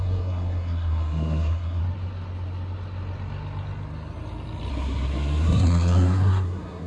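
Motor vehicle engine running with a deep steady hum, revving up about four and a half seconds in and dropping back sharply about two seconds later.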